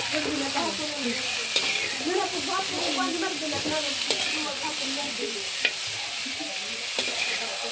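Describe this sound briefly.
Chopped squash and taro pieces sizzling in oil in a metal wok while a spatula stirs them, with the steady hiss of frying broken by scattered sharp clicks and scrapes of the spatula against the pan.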